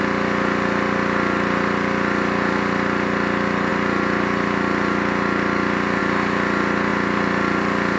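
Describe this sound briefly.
Small gas engine of a pressure washer running steadily at constant speed while the wand sprays the deck.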